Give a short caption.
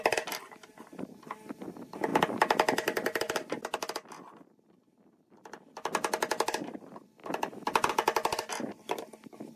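Pine boxes being nailed together: single sharp shots from a pneumatic brad nailer.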